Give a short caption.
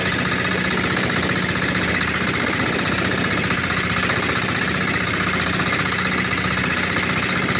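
Engine of a motorized outrigger boat (banca) running steadily under way, a fast, even pulsing chug.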